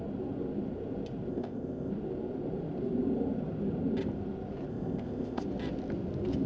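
Steady low rumble of a running engine, with a few faint clicks about one, one and a half, four and five and a half seconds in.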